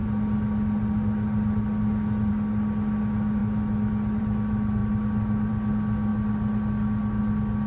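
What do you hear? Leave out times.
Cabin noise of a Sikorsky S-76 twin-turbine helicopter in forward flight, heard inside the cockpit.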